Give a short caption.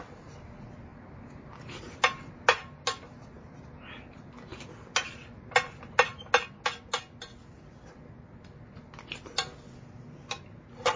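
A ladle knocking against a metal pot in irregular clusters of sharp clinks, with quieter scraping between them, as the last of the ramen is scooped out.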